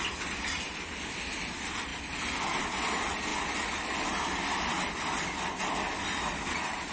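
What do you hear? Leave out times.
A train running past on the line: a steady rolling noise of wheels on rail, with a few brief louder moments.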